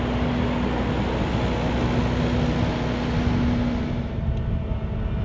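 Fendt 718 Vario tractor's diesel engine running steadily under load, with a steady hum under a broad hiss; the hiss thins out a little after three and a half seconds in.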